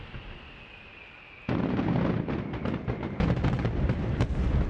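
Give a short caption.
Fireworks barrage.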